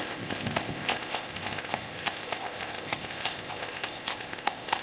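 Bicycle riding along a paved road: a steady rushing noise with sharp, uneven clicks about two or three times a second.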